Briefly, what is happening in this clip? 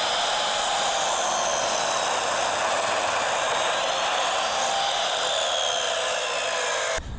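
Delta compound miter saw running under load as its blade cuts through a 2x10 board, a steady high motor whine.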